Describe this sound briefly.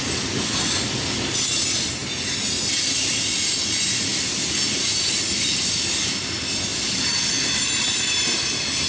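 Coal train cars rolling past a grade crossing: a continuous rush of steel wheels on rail with high-pitched wheel squeal that swells and fades.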